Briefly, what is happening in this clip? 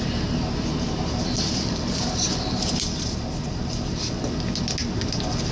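Plastic squeeze bottles of acrylic paint and gloved hands being handled: soft rustles and small clicks.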